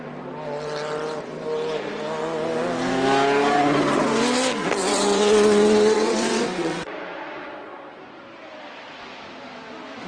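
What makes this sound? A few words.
race car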